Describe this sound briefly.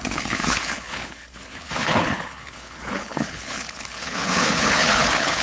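Gloved hands squeezing and kneading a soapy sponge and lumps of wet white powder in sudsy water.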